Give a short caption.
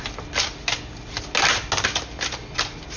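A deck of oracle cards being shuffled by hand.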